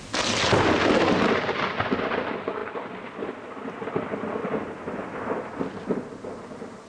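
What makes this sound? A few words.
thunder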